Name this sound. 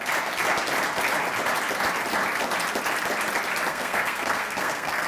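applause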